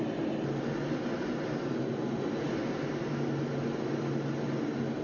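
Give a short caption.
Steady aircraft engine drone and rushing airflow heard from inside the cabin of an aircraft in flight.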